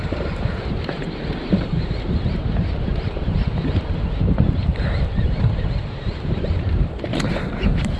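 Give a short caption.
Wind rumbling on the microphone over water lapping against a drifting fishing boat, with a few sharp clicks from handling a baitcasting reel.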